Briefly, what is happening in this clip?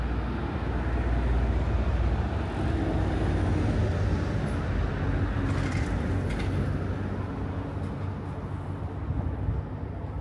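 A vehicle passing in city traffic.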